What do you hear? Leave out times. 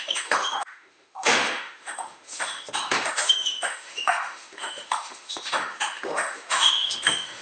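Table tennis doubles rallies: the ball clicking in quick alternation off the rubber-covered bats and the table top, each hit with a short ringing ping. Two separate rallies.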